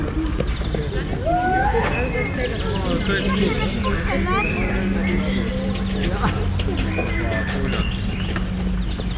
Maribor, Mestni park - playground
whitsunday ambience in Mestni park
(tech: SD702, AT BP4025)